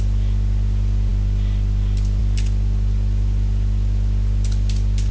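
Computer keyboard keys tapped in short runs: a few strokes at the start, a couple about two seconds in, and a quick run near the end. A steady low electrical hum runs underneath and is the loudest part.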